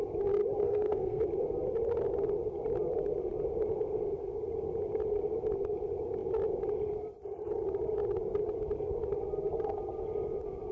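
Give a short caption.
Muffled underwater sound of a swimming pool picked up by a submerged camera.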